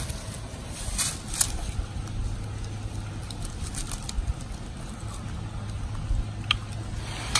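Dalmatian puppy rustling and nosing through thick grass, with a few short crackles and snaps of blades and leaves.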